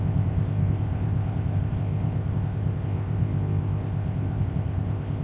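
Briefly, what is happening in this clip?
Steady low mechanical hum that does not change.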